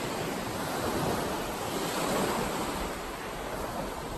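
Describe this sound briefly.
Small ocean waves breaking and washing up a sandy beach.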